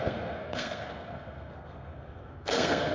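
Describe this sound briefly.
A 200 g consumer firework cake firing shot after shot.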